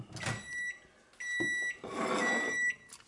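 Microwave oven's finished-cycle beeps: a steady high tone about half a second long, repeating roughly once a second. A sharp click and some scraping come between them as the door is opened and the plastic pie tray is pulled out.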